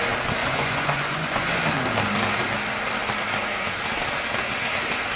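Ground fountain firework spraying sparks with a steady hiss, with a faint low hum underneath.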